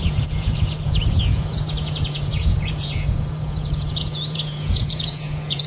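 Small songbirds chirping and singing in a busy, continuous stream of quick high notes and trills. Underneath runs a steady low hum with some rumble.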